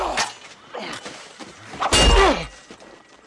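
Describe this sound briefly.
Close-quarters sword fight.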